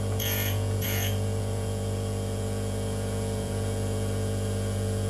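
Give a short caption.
Union tool and cutter grinder's motor and wheel running with a steady hum.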